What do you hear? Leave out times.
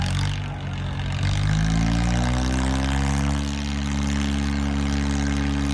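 Diesel tractor engine revved up to full throttle.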